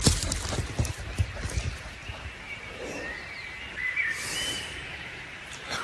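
A dog running off across forest-floor leaf litter and twigs: a quick run of soft thuds and crackles in the first two seconds that fades away, then quiet woodland with a faint high chirp about four seconds in.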